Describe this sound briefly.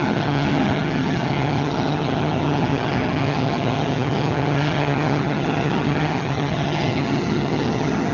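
A pack of dirt modified race cars' V8 engines running hard around a dirt oval. The engines are loud and continuous, with several pitches overlapping and rising and falling as cars accelerate off the turns and pass.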